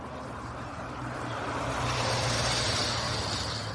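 A car passing on a wet street: the hiss of its tyres on the rain-soaked pavement swells to a peak about two and a half seconds in and then fades away, a drawn-out hiss that sounds like the word "yes".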